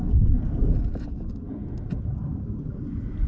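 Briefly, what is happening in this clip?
Footsteps over shell-strewn rocks.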